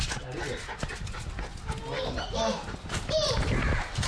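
A dog moving about with an action camera strapped to its back: the harness rubs and knocks against the camera's microphone, making a steady low rumble with many small knocks.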